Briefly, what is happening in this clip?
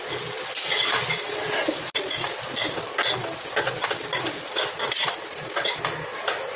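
A steel spoon stirs and tosses idiyappam with vegetables in a stainless steel kadai over the flame. There is a steady frying sizzle, with scattered clicks and scrapes where the spoon strikes the pan.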